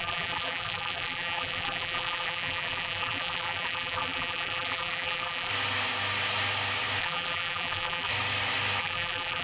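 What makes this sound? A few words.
milling machine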